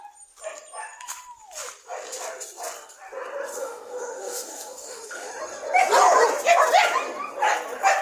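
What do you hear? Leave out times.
Dogs in a playing pack barking in quick, overlapping volleys. The barking comes in two long busy stretches.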